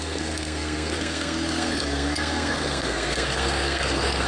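An engine idling with a steady low hum, joined by a few faint clicks.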